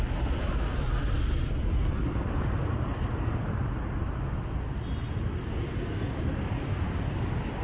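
City street traffic noise: a steady low rumble of road traffic with no distinct separate events.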